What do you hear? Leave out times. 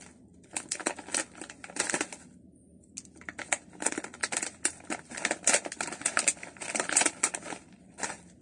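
Foil snack bag of potato chips crinkling loudly in bursts, with short pauses between, as it is squeezed and worked open by hand.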